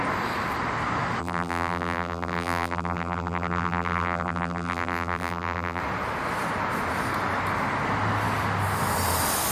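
Steady background hiss with a faint low hum. About nine seconds in, a raw hamburger patty laid on the hot plate of a George Foreman electric grill starts to sizzle.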